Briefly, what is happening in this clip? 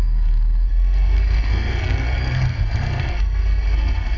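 Motorcycle running along a mountain road, heard from a camera mounted on the bike, under a steady low rumble.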